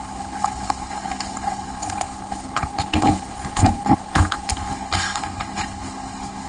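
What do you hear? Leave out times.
Light clicks and taps of an RC crawler tire and wheel being handled and worked with a small screwdriver.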